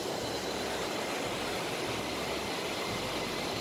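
Mountain stream rushing over rocks and small cascades: a loud, steady rush of water.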